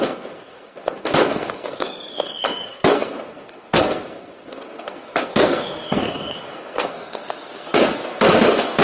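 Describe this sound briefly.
Fireworks going off.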